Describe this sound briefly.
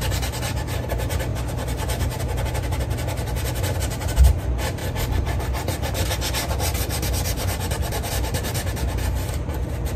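600-grit sandpaper rubbing over the polystyrene plastic of a model kit in quick short strokes, smoothing dried putty around an inset window frame.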